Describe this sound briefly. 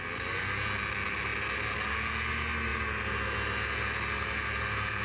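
Paramotor engine and propeller running steadily at high power during a climb.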